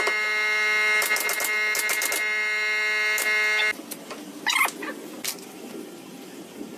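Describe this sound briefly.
Scattered light taps and clicks of hand tools on pine boards.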